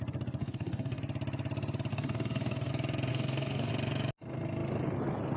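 Motorcycle engine running steadily on the move, a rapid even beat of firing pulses. The sound drops out abruptly for an instant twice near the end.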